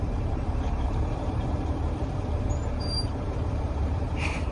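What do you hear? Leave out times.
Semi truck's diesel engine running steadily, heard from inside the cab as the driver works the manual gearbox.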